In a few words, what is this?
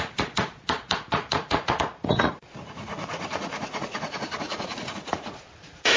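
angle grinder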